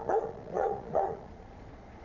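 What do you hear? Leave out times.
Bouvier des Flandres barking.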